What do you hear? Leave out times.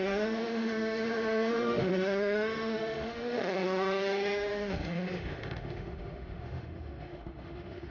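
Toyota GR Yaris Rally1's 1.6-litre turbocharged four-cylinder rally engine at full throttle on gravel, revving hard with quick gear changes where the pitch drops.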